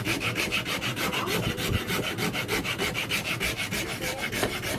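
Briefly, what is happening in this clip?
Hand file rasping back and forth over a solid-wood handle blank in steady, rapid strokes with no break, shaping a penhold table-tennis racket handle.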